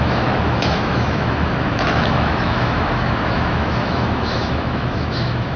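A steady low mechanical hum under a noisy wash, with a few faint thuds from hands and feet landing on a concrete floor during burpees, about half a second in, about one and a half seconds in, and near the end.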